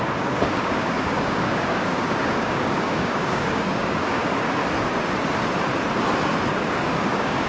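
The Virgin River running over rocks in the Narrows: a steady, even rush of flowing water.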